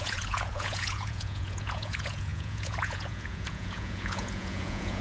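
Hands splashing and swishing in shallow river water as they are rinsed clean, a run of short splashes over the first three seconds that then eases off.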